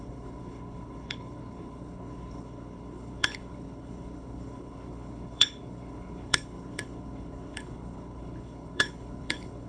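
Metal spoon clinking against a glass dish of thick, chunky sauce: about eight short, sharp clinks at uneven intervals, over a faint steady hum.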